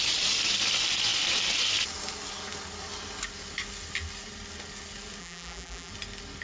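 Zucchini rounds sizzling in hot olive oil in a frying pan, with a few light clicks of metal tongs as slices are lifted out. The sizzle drops sharply about two seconds in and carries on fainter.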